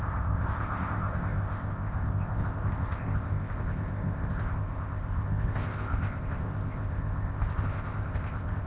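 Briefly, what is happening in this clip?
Cabin noise of a MAN NL263 low-floor city bus on the move: a steady low drone from its diesel engine and drivetrain, under road and tyre noise.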